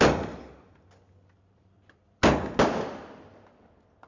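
Firecrackers going off: three loud bangs, each dying away over about a second. The first comes just after the start and the other two come close together about halfway through.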